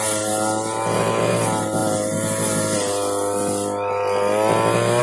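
Backpack brush cutter's small petrol engine running at high revs while cutting grass, its pitch wavering a little with the throttle. Near the end the pitch begins to drop as the engine is eased off.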